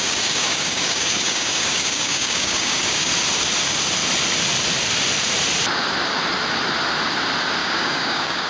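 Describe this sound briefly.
Waterfall pouring onto rocks and into a pool.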